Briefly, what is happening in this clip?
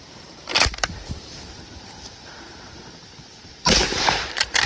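1891 Carcano long rifle in 6.5 Carcano: metallic clicks as a six-round en bloc clip goes into the action and the bolt is closed.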